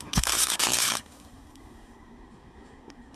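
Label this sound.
MIG welder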